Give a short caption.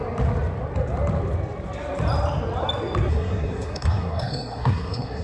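A basketball game in an echoing gym: a ball bouncing on the hardwood court again and again, with players' footsteps and shouting voices.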